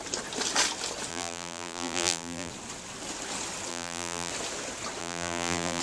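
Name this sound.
water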